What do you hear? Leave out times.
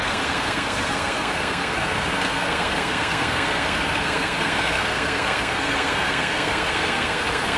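Steady hum of distant city traffic and engines, with no sudden sounds.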